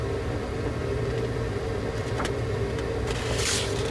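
Steady low background hum, with a faint click about halfway and a brief rustle of the paper instruction sheet being shifted near the end.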